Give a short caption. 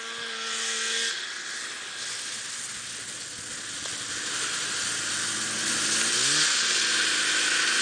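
1996 Polaris XCR 440 snowmobile's two-stroke engine revving hard as the sled rides past, its pitch swinging up and down with repeated throttle blips.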